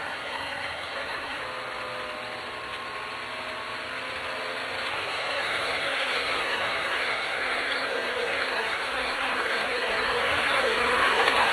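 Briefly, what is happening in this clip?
Electric model train of RDC-3 Budd cars running on the layout track: a steady motor whine and wheel noise that wavers a little in pitch.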